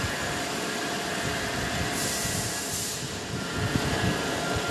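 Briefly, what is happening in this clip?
Tube mill machinery running: a continuous loud mechanical din carrying a few steady tones.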